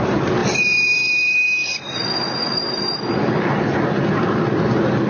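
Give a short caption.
Ride-on miniature railway train running on its track, a steady rumble of wheels on rail.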